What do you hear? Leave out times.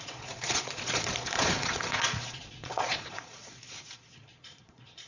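Clear plastic wrapping crinkling and crackling as it is handled and pulled off a diamond painting kit.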